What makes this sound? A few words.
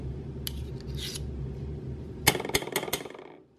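spoon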